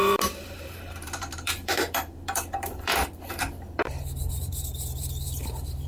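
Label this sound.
machine whine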